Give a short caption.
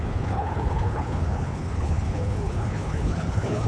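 Twin 225 outboard motors idling as a center-console boat moves off at low speed, a steady low rumble, with people talking in the background.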